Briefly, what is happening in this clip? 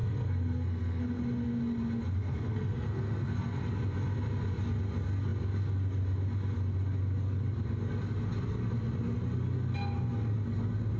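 Nova Bus LFS city transit bus heard from inside the cabin: the diesel engine and drivetrain run with a steady low drone.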